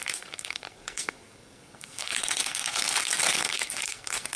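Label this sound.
candy wrapper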